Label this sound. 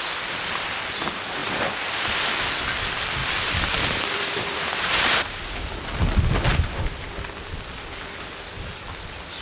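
rain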